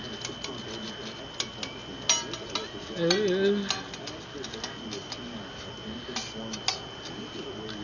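Metal tuning pegs on a wire soap cutter being turned to tighten the cutting wires: a run of sharp, irregular clicks and ticks of metal on metal.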